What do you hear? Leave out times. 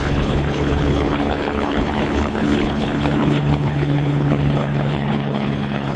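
AgustaWestland AW109 helicopter lifting off from a low hover and climbing away: loud, steady rotor and turbine noise.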